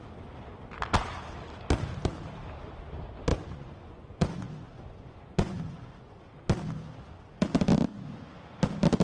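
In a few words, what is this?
fireworks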